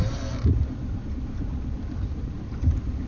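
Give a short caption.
Boat motor running steadily at low revs, a low rumble.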